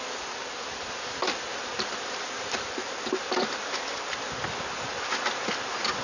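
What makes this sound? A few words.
honeybees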